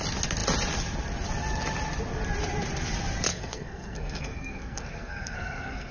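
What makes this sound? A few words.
wood fire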